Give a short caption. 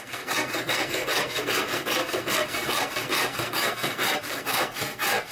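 Handsaw cutting through a wooden plank.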